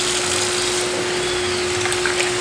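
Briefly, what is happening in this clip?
Kitchen tap running into a stainless steel sink while hands rinse peppers under it, with scattered knocks.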